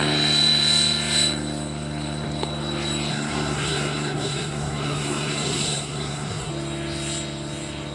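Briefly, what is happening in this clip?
Radio-controlled 3D model helicopter.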